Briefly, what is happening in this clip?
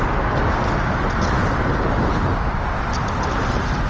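Steady wind rumble on the microphone, with the wash of choppy open water around a small boat.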